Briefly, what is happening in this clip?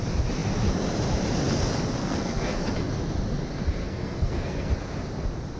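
Wind buffeting the camera microphone over the wash of surf.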